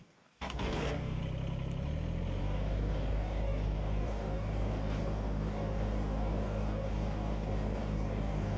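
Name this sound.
vehicle engine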